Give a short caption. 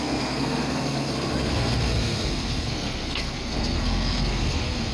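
City bus running and driving slowly, heard from inside the cabin.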